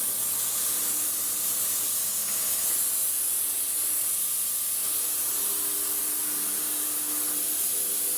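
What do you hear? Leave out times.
Bridgeport 4-axis CNC mill with its cutter spinning through a laminated wood plinth. The sound is a steady loud hiss with faint humming tones from the spindle.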